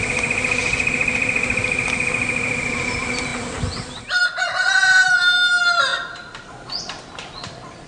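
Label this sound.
rooster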